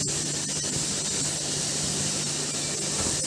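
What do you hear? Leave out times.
Tumblast shot-blasting machine running: a steady hiss with a low hum under it and a few sharp clanks.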